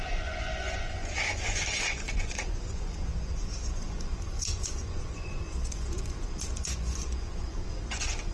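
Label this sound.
banana chips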